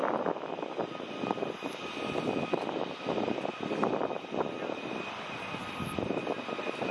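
Airliner engines running: a steady high whine over a rushing, fluctuating noise.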